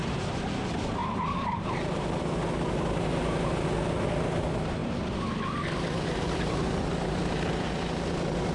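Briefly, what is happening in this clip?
Racing engine running hard on a circuit for the whole stretch, its pitch rising and falling again and again as it accelerates and backs off, with tyre noise underneath.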